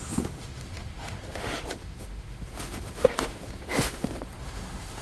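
RC rock crawler's brushless motor and gears whining in short, rising and falling bursts as it climbs, with two sharp knocks about two thirds of the way in.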